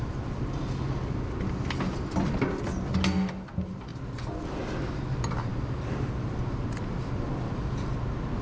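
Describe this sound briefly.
A steady low mechanical hum, with a few short scrapes and clicks as a hoof knife pares away loose, separated horn from a cow's abscessed hoof.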